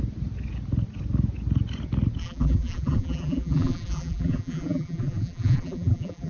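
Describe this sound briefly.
Savannah cat purring continuously, a low pulsing rumble close to the microphone.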